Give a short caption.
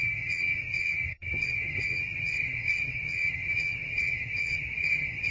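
Insects chirping in an even, rapid pulsing rhythm.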